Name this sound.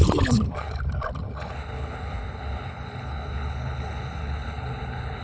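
test tone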